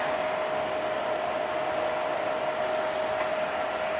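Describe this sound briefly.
Dyson vacuum cleaner running with a steady whine while its hose nozzle sucks up a pile of dry pasta and debris from a shag rug; the rush of air surges loudly in bursts.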